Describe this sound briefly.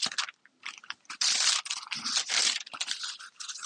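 Pages of a paper Bible being leafed through: a run of short, dry, irregular rustles and crinkles, some louder than others.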